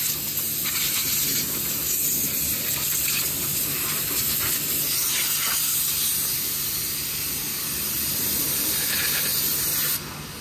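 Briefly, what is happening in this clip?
High-pressure jet from a hose hissing steadily as it is played over a car's open engine bay and bodywork.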